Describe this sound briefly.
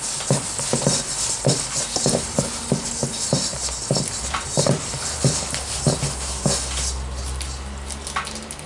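Hands rubbing cold butter into flour in a metal mixing bowl: a steady soft rustle of fingertips working the crumbly mixture.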